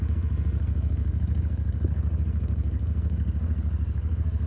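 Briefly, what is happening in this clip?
Royal Enfield Interceptor 650's air-cooled parallel-twin engine idling.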